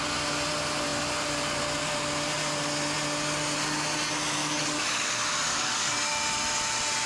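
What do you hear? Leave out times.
Large Makita router with a surfacing (planer) bit running steadily as it is pushed across a walnut slab on a router planing sled, flattening the rough-sawn surface. It is loud.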